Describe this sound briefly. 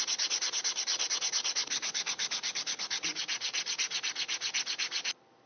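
Sandpaper rubbed rapidly back and forth along a wooden popsicle stick, thinning one edge of a toy helicopter's rotor blade.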